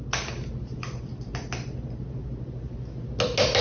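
A few small clicks and taps of a spice jar and measuring spoon being handled while chili powder is measured out, the loudest three or four coming close together near the end.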